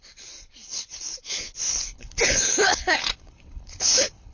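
A boy panting hard in quick gasps, out of breath, with two louder voiced gasps or cries, the first about two and a half seconds in and the second about four seconds in.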